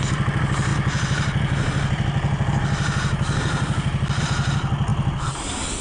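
Ducati Panigale 899's Superquadro V-twin idling with a steady pulsing beat, then shut off about five seconds in.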